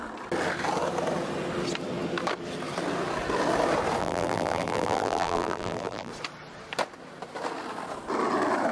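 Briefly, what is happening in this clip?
Skateboard wheels rolling over concrete and asphalt: a long, even rolling noise that swells and fades.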